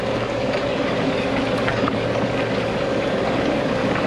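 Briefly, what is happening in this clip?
Excavator diesel engine and hydraulics running steadily under load, heard from inside the cab, with a bulldozer working close by and a few faint knocks of rock.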